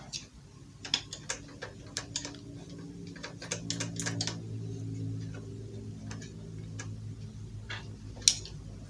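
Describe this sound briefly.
Scattered sharp metallic clicks and taps of hand tools working a bolt on a sewing machine's reverse-stitch (breaker) mechanism, loosening it and taking the part out.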